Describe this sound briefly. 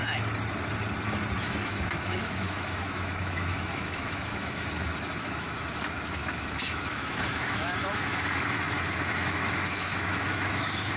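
Engine and road noise heard from inside a moving vehicle.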